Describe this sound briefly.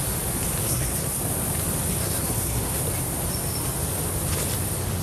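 Steady high-pitched drone of an insect chorus in forest, over a low background rumble, with a few faint clicks and rustles of leaf litter.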